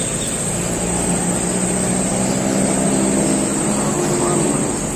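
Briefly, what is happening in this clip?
Insects keep up a steady high-pitched trill.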